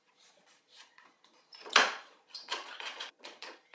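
Plywood sander table being handled and lifted off its wooden support brackets: one sharp wooden knock about two seconds in, then a few light clicks and taps.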